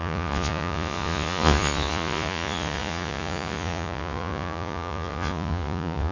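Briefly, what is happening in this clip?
Steady low rumble like road traffic.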